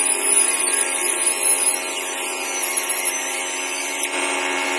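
Handheld electric stone polisher with a pad running steadily against the edge of a granite sink cutout, giving a continuous motor whine.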